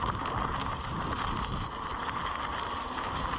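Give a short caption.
Mountain bike rolling down a dirt flowtrail: steady tyre noise on the trail surface mixed with wind on the microphone.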